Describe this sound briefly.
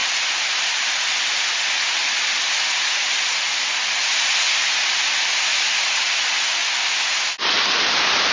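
Waterfall rushing and spraying over rock, a steady hiss close to the microphone.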